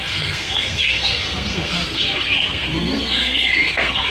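Small birds chirping and calling in the trees, many short overlapping chirps, with two sharp clicks about half a second in and near the end.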